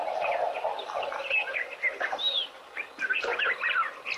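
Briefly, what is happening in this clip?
Several birds chirping, many short calls overlapping one another.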